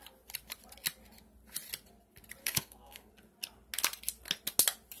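Scattered sharp clicks and rustles of hands handling a plastic fidget spinner and its clear plastic wrapping, loudest near the end.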